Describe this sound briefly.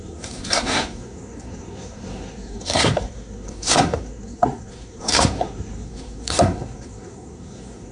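Chef's knife cutting onion and green bell pepper on a wooden cutting board.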